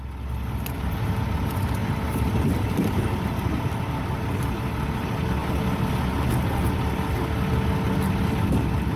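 Motor vehicle running, a steady low rumble that swells about half a second in and then holds level.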